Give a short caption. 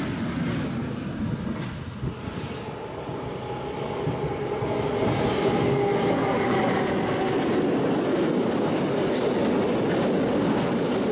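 Freight trains passing at speed: first a long intermodal train of container and swap-body wagons rumbling by, with the wheels knocking repeatedly over the rail joints.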